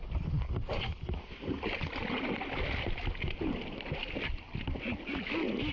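A hooked fish thrashing in muddy shallows at the water's edge, with water splashing and sloshing irregularly as a hand grabs for it and feet wade in.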